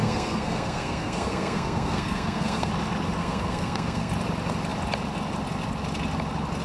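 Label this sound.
pickup truck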